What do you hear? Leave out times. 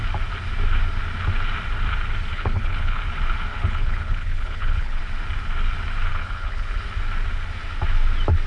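Sea water lapping and sloshing against shoreline rocks, over a steady low rumble.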